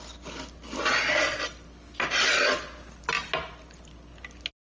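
Chef's knife pressed and sawed through a chicken's breastbone and cartilage: two rasping scraping passages, the second starting with a sharp crack, then a couple of sharp knocks.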